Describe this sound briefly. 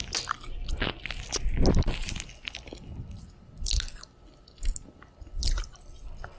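Wet, close-up mouth sounds on the silicone ears of a binaural microphone: tongue licking, sucking and lip smacks through whipped cream, coming as irregular clicks and slurps.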